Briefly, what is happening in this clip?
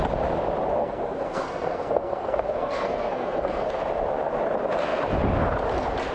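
Skate wheels rolling steadily over plastic sport-court tiles.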